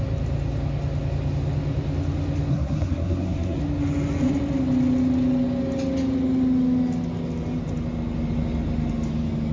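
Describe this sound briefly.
MAN Lion's City city bus heard from inside the passenger cabin: its six-cylinder diesel engine and drivetrain drone as the bus drives.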